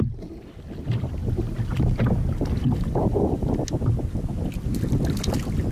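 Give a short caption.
Wind buffeting the microphone and choppy water slapping against a kayak hull, an uneven rumble with scattered small ticks and knocks.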